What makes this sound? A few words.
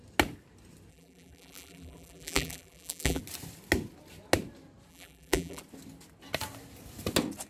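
chopping knife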